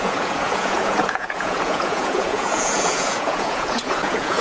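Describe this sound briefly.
Steady rushing of running water from a stream.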